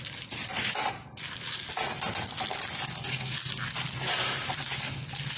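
Whole crayfish sliding off a plate into a metal frying pan, their shells clattering against the pan and each other in a run of quick clicks and knocks, with oil starting to sizzle under them.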